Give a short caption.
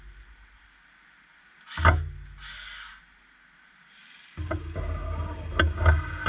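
Huina 1580 metal RC excavator's electric motors whirring in four short bursts as its arm and bucket are worked, with sharp metallic knocks.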